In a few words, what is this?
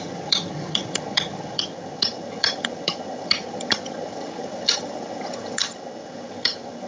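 click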